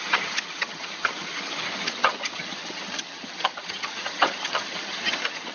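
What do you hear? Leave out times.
Hail falling: a steady hiss with many sharp, irregular clicks of single hailstones striking.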